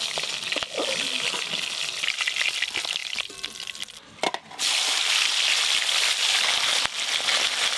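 Turmeric-coated fish pieces sizzling in hot oil in a wok, with a few sharp clinks of a metal spatula against the wok and a steel plate. The sizzle dips briefly about halfway through, then comes back louder.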